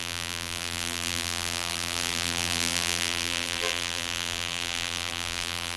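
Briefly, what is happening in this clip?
Steady rain hissing on pavement and trees.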